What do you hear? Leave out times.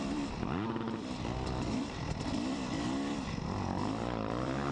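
Yamaha YZ250 single-cylinder two-stroke dirt bike engine heard from on the bike, revving up and dropping back over and over as the throttle is opened and closed through the trail.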